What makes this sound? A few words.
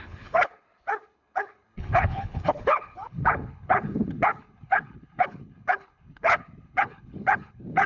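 dog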